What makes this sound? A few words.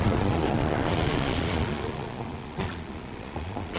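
freight train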